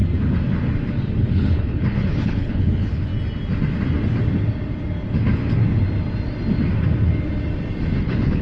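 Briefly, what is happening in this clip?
Double-stack intermodal well cars rolling past: a steady low rumble of steel wheels on rail, with occasional light clicks.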